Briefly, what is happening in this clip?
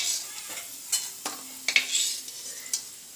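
Dried onion-ring fryums sizzling as they deep-fry in hot oil in an aluminium kadai, a metal spoon stirring them and scraping and knocking against the pan.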